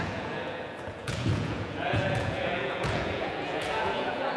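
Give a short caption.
Balls thudding and bouncing on a sports-hall floor many times over, echoing in the large hall, against a background of voices.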